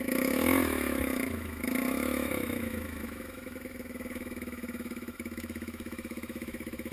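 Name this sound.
dirt bike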